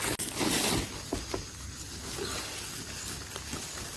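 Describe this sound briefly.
Rustling and crinkling of watermelon vines, dry leaves and plastic mulch film as hands work through the patch.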